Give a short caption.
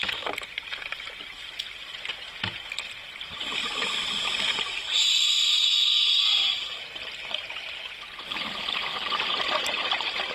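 Scuba diver breathing through a regulator.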